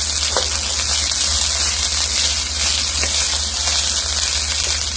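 Cooked long-grain white rice frying in olive oil in a non-stick wok: a steady sizzle, with a wooden spatula stirring and scraping through the rice now and then.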